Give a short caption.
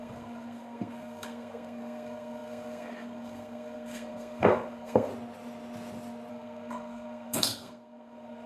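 Esab LKB 265 MIG welder humming steadily at idle, with a few sharp knocks as the rusty steel pipe and torch are handled.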